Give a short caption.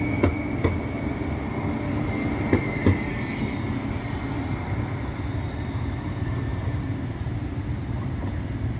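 A CAF Urbos 100 light rail tram pulls away and passes close by, with a steady low rumble and hum.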